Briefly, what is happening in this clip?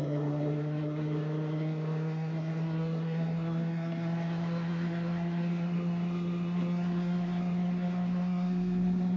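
Nissan Maxima's VQ-series V6 engine pulling under load, heard from inside the cabin over road and wind noise.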